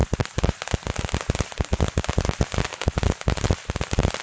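Ground fireworks going off in a loud, rapid, unbroken string of sharp cracks and pops, many per second, like a lit string of firecrackers.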